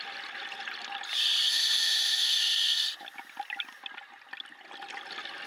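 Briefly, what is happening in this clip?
A scuba diver breathing through a regulator underwater.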